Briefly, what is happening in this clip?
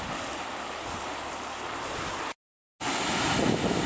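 Flash-flood torrent of muddy water rushing down a canyon creek channel: a loud, steady rush.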